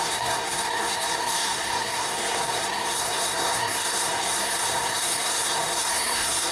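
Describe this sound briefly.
Wood lathe running with a steady motor whine while a carbide turning tool cuts a zebrano pen blank, the scraping hiss of the cut coming and going.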